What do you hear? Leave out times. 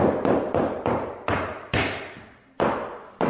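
Mallet tapping the interlocking puzzle joint of two epoxy-wetted plywood boat panels to seat it.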